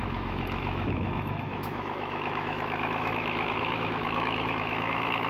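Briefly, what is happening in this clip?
Mercedes-Benz Unimog's diesel engine running as the truck drives slowly over rough, wet meadow ground, heard from on top of the vehicle.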